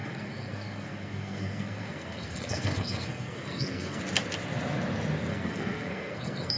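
Small paint roller rolling wet paint along a caravan's lower side panel, a soft uneven rustling, while small birds chirp a few times in the background. A single sharp click about four seconds in.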